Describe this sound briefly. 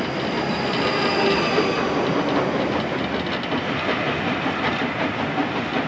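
Rake of passenger coaches of a steam-hauled excursion train rolling past.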